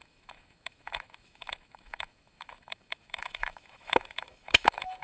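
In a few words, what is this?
footsteps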